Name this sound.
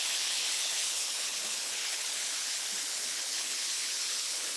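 steam locomotive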